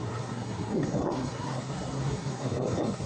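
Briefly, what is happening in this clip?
Small motorbike engine running steadily while riding along a paved road.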